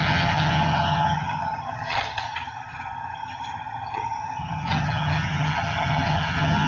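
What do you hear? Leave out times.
Doosan mini excavator's diesel engine running steadily.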